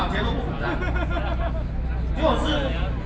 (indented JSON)
{
  "title": "Ketagalan Boulevard, Zhongzheng District - Speech",
  "date": "2013-08-18 20:56:00",
  "description": "Protest, Self-Help Association of speech, Sony PCM D50 + Soundman OKM II",
  "latitude": "25.04",
  "longitude": "121.52",
  "altitude": "8",
  "timezone": "Asia/Taipei"
}